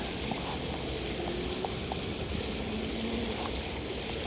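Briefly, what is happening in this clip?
Steady rushing and trickling of flowing creek water, with faint scattered small clicks.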